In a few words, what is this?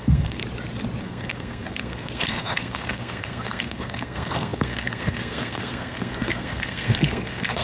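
dog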